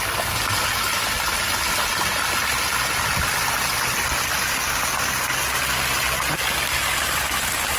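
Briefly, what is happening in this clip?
Small fountain jets spraying into a shallow pool: a steady patter and splash of falling water, with a few sharper splashes standing out.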